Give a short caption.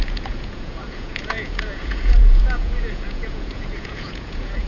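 Wind rumbling on the microphone in gusts.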